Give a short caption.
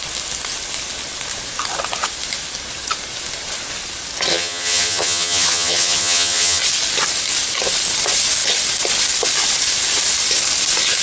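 Eel pieces and egg sizzling in hot oil in a wok, with a wooden spatula stirring and scraping the pan. The sizzle has scattered crackles and taps through it.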